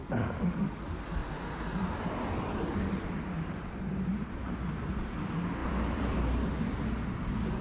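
Motorcycle engine running steadily at low speed as the bike pulls in and stops at the kerb, with wind rumble on the helmet microphone.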